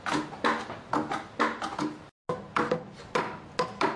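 A chouna (Japanese adze) striking wood again and again, chipping out divots, at about two to three blows a second. The blows break off briefly a little over two seconds in, then resume.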